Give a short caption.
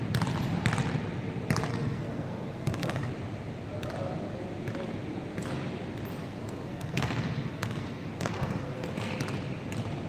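Basketball bouncing on a wooden gym floor during one-on-one play.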